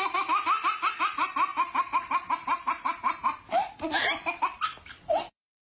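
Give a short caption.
A baby's laughter.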